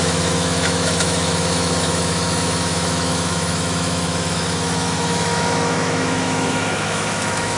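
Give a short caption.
Ditch Witch SK600 compact tool carrier running steadily, its engine driving a hydraulic flail mower that cuts through grass and brush. Occasional sharp ticks sound over the steady machine noise.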